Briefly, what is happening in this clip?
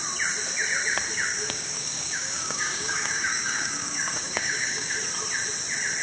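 Rainforest ambience: a steady, high-pitched drone of insects.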